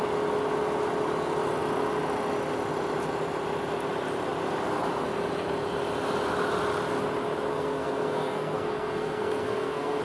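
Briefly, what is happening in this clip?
Motorcycle engine running steadily while riding through city traffic, with road and traffic noise.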